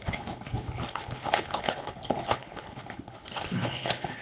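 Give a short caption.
Cardboard trading-card box being opened by hand: the top flap pried up and bent back, with irregular crinkling, scraping and small clicks of the card stock and packaging.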